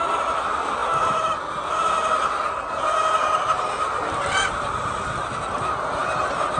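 A large flock of white laying hens clucking and calling together in a dense, steady chorus.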